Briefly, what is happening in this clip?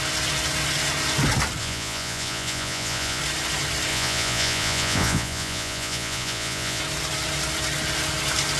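Concrete boom pump truck's diesel engine running steadily under pumping load.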